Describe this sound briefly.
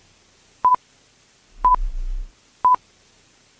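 Quiz countdown timer beeping.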